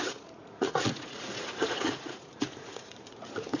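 Packaging rustling and crinkling as items are handled and set back into a cardboard box lined with crinkle-paper shred, with a few light knocks of objects being put down.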